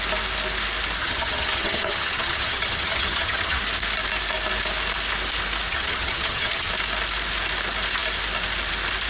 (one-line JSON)
{"title": "Maasvlakte, Maasvlakte Rotterdam, Niederlande - pipeline transporting sand", "date": "2013-04-17 17:45:00", "description": "two akg 411p contact mics on pipe.", "latitude": "51.93", "longitude": "4.04", "altitude": "4", "timezone": "Europe/Amsterdam"}